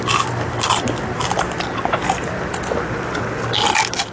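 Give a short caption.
Close-up crunching and chewing of crispy deep-fried pork chicharon: several clusters of loud crackling bites, with quieter chewing between them.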